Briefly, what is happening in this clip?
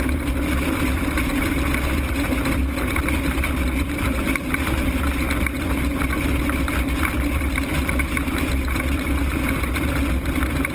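Steady rush of wind and airflow over an open-frame ultralight aircraft gliding with its engine shut off and propeller stopped. Loud and unbroken, heaviest in a low rumble.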